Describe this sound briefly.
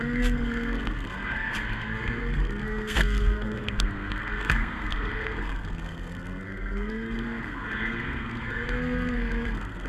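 Snow machine engine revving.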